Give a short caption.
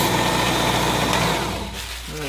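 Work Sharp Ken Onion Elite belt sharpener running steadily with a fine belt at low speed, while a carving knife blade is drawn across the belt in passes, the grinding hiss rising and falling with each pass.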